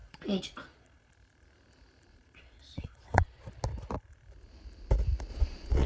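A brief vocal sound just after the start, then a lull. From about two and a half seconds in come a few sharp light knocks and clicks, then low handling rumbles from a handheld phone, as crossed pencils on paper on a wooden desk are adjusted by hand.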